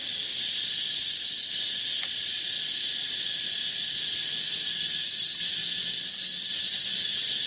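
Steady high-pitched insect chorus of the tropical forest, a continuous hiss that swells louder a few times.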